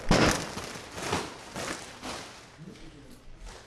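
Cardboard and plastic piano packing being handled: one sharp, loud knock about a third of a second in, then a few softer knocks and rustles that die away near the end.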